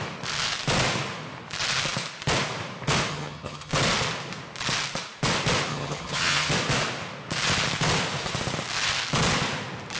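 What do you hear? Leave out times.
Professional fireworks display.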